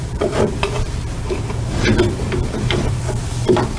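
Light metallic clicks and taps of drum brake hardware being handled: a brake shoe's new hold-down pin, spring and retaining clip being fitted against the shoe and backing plate. A few irregular clicks, the sharpest one near the end.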